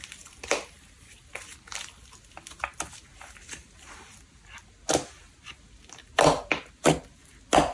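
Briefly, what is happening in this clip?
Slime being stretched, folded and squished by hand, giving irregular sharp pops and clicks with softer crackling between them.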